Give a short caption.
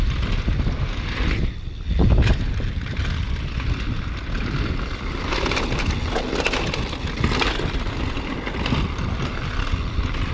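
Wind rushing over the microphone and tyres rumbling down a dirt downhill mountain-bike trail at speed.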